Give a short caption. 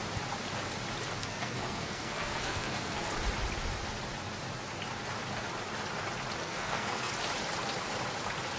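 Heavy rain pouring steadily.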